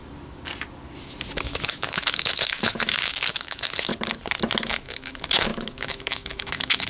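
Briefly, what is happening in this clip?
Foil wrapper of a Topps Chrome baseball card pack being torn open and crinkled by hand.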